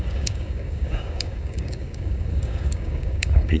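Wood campfire crackling, a scattering of sharp pops and snaps over a steady low rumble.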